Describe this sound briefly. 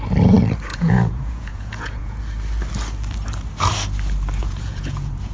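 A dog chewing on a wooden stick: scattered sharp clicks of teeth on wood.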